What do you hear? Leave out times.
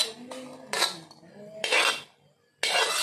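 Spatula scraping and clacking against a pan of stir-fried morning glory, in irregular strokes: some quick knocks, some longer scrapes.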